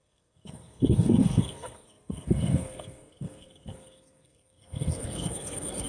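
Outdoor insect and bird ambience starting about half a second in: a steady high-pitched insect buzz that pulses rapidly from about four and a half seconds in, with short bird chirps repeating over it. A couple of louder low noises come near the start and about two and a half seconds in.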